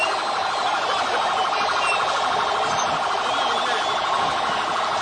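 A large crowd shouting in a steady, loud din, with faint high tones sliding up and down over it.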